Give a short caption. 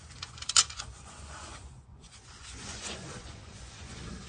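Scattered sharp metallic clicks and clinks of a Torx socket and hand tools working the screws out of a transmission oil pan.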